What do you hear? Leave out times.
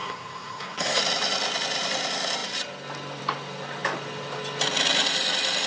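Power saws cutting wood in a string of short, abruptly cut clips.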